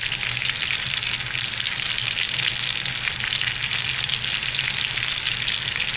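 Chicken breasts frying in a skillet of butter and olive oil over medium-high heat: a steady, dense crackling sizzle.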